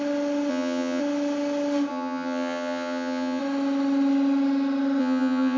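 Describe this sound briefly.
A 150-ton hydraulic press is running under load with a steady droning whine as its ram crushes a pile of bubble wrap.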